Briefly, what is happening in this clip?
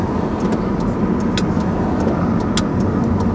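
Car driving in city traffic, heard from inside the cabin: a steady low rumble of engine and tyre noise, with a few faint scattered clicks.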